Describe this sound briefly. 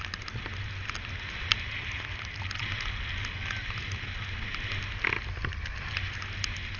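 Snowboard sliding and scraping over snow: a crackling hiss that grows steadily louder as speed builds, over a low wind rumble on the microphone.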